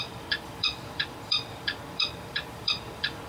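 School bus turn-signal flasher ticking steadily with the left turn signal on, about three ticks a second, alternating between two slightly different tones.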